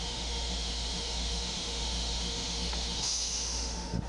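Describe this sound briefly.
Toilet in an M7 railcar restroom flushing.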